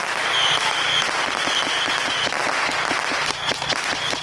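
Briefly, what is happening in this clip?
Airsoft gunfire.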